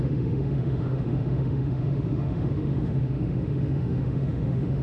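Steady low mechanical rumble, even and unchanging, like an engine running.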